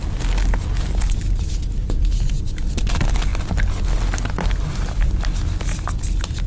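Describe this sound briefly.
Blocks of gym chalk crushed and crumbled between the hands over a bowl of loose chalk powder: a steady run of soft crackles and crunches.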